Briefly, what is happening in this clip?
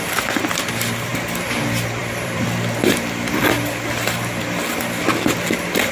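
Bubble wrap and plastic packing tape crinkling and crackling as a parcel is handled and cut open with scissors, with many short sharp clicks and snips. A steady low hum runs underneath.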